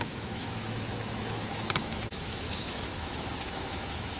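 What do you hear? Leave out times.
Small birds giving short, high, thin chirps again and again over a steady hiss of light rain, with a few sharp drops tapping on an umbrella.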